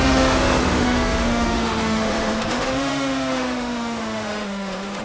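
A sharp hit, then a car engine running, its drone slowly falling in pitch. The pitch steps up about two and a half seconds in and again near the end, while the sound gradually fades.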